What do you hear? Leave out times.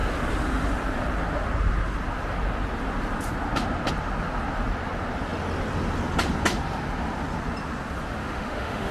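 Road traffic on a town street: cars passing, a continuous rumble of engines and tyres on the road, with a few brief clicks.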